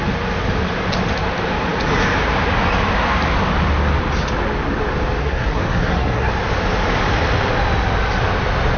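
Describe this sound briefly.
Steady vehicle rumble with a low engine hum.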